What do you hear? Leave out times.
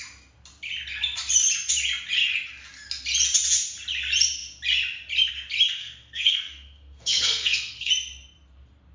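Budgerigars chattering: short, high chirps and calls following one another almost without pause.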